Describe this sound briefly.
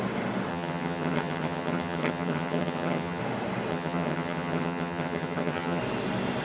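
Steady mechanical hum with a hiss over it, with a few faint clicks.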